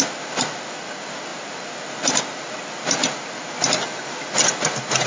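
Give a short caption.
Computer mouse clicking.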